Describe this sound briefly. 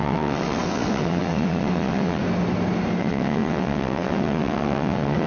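Two EF64 1000-series electric locomotives pulling away with a freight train, their motors whining in rising tones as they gather speed.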